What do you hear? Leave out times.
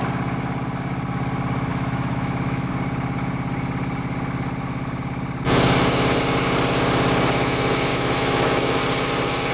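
Wood chipper driven by a single-cylinder diesel engine, running steadily under power.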